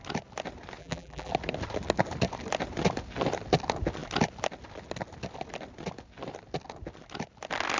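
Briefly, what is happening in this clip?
Hoofbeats of several horses, a rapid irregular clatter.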